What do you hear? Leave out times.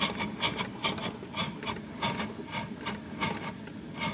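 5-inch gauge live-steam model of a South African Railways class 23 4-8-2 running: a quick, even beat of exhaust chuffs over a steady hiss of steam.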